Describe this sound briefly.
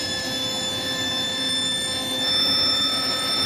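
Homemade turbojet built from a truck turbocharger spinning at speed: a steady high whine of several tones over a constant rush of air.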